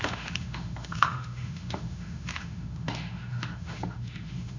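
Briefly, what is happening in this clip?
Scattered light clicks, taps and crinkles of kitchen handling: a plastic measuring cup scooping sugar from a plastic tub, over a steady low hum.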